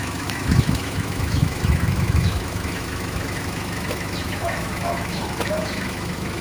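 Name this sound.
motorcycle engine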